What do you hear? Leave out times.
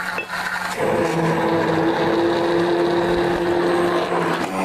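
Handheld stick blender running in a bowl of boiled potatoes and milk, mashing them to a purée.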